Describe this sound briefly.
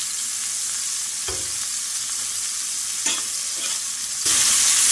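Steak searing in butter and oil in a hot skillet, sizzling steadily.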